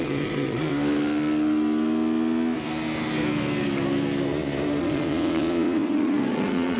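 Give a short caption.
Supermoto motorcycle engine being ridden hard through curves, its pitch climbing under throttle and dropping back several times, with short breaks in the sound at gear changes.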